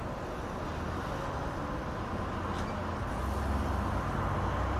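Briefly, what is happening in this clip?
Continuous hiss and low rumble of busy motorway traffic heard from a distance, swelling and easing gently as vehicles pass.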